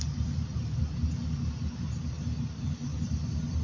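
A steady low rumble of background noise, with a few faint ticks.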